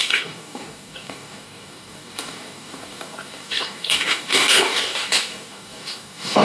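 Glass clinking and knocking: a bottle and a spoon tapping against a pint glass as absinthe is poured into a drink, a cluster of sharp clinks about halfway through. A short voice-like sound comes near the end.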